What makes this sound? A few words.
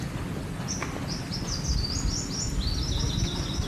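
wind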